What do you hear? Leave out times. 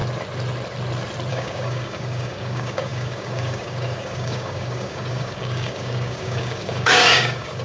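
A steel ladle stirring masala in an aluminium pressure-cooker pot, scraping and knocking against the metal.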